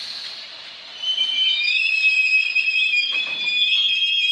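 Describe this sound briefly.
Freight train of empty open box wagons rolling past behind a DB Cargo Class 66 diesel locomotive.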